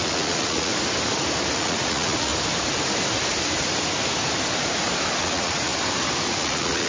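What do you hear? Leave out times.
A small waterfall and the rapids below it, white water rushing steadily over rocks, loud and close.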